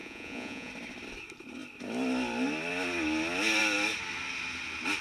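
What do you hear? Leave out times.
Off-road enduro motorcycle engine being ridden hard along a rough trail, heard close from the bike itself.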